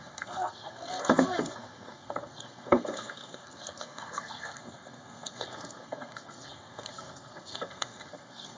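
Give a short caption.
A few separate splashes and sloshes of water in a small inflatable paddling pool as a toddler moves about and scoops with a plastic cup.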